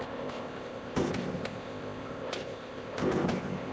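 Scattered sharp firecracker pops from old, defective Temple of Heaven cannonades being set off and got rid of, over the steady hum of a gas generator.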